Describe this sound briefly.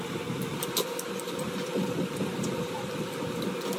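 Steady low mechanical hum with a constant tone, and a few faint clicks.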